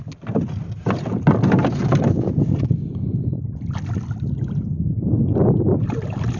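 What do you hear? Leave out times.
Water splashing and sloshing against the side of a small wooden boat.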